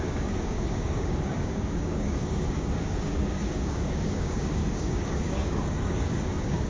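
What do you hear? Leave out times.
Steady low rumble and hiss of a running escalator and the underground station hall around it, with a faint murmur of crowd voices.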